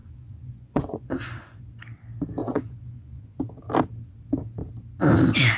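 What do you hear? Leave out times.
Scattered sharp knocks and clicks of hands handling and pressing cardboard craft pieces close to the microphone.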